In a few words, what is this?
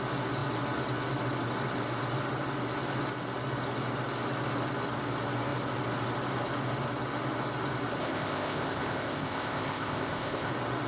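lathe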